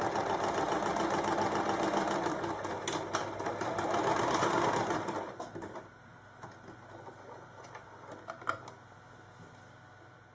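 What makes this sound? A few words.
sewing machine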